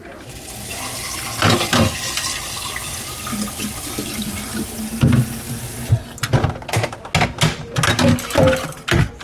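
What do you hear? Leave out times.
Kitchen tap running into a stainless steel sink, water splashing into the black plastic lid of a pump-action airpot as it is rinsed.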